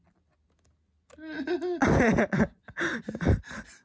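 A man's wordless vocal sounds, a rising strained groan followed by short laugh-like bursts, starting about one and a half seconds in.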